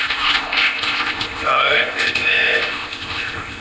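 Foil sachets of dried wine yeast crinkling as they are handled and emptied into a plastic drum of warm water, a dense crackly rustle in the first second and a half that recurs more faintly later.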